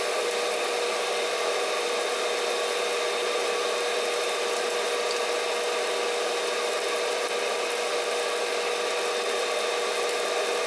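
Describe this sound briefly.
Wagyu steak searing in a hot oiled skillet.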